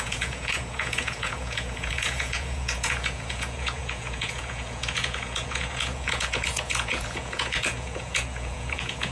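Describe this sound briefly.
Paper stickers and cut-outs rustling as they are handled and pressed onto a journal page, with quick, irregular light clicks and taps from metal tweezers and long acrylic nails on the paper.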